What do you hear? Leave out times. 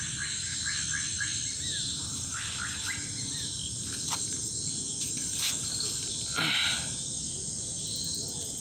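Evening insect chorus at a riverbank: a steady high-pitched shrill.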